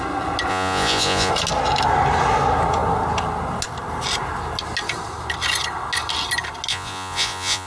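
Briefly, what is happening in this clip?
A screwdriver and pry bar click, scrape and rattle against the spring retainer of an NV4500 shifter stub as the spring is forced down and the retainer is twisted. The clicks come irregularly.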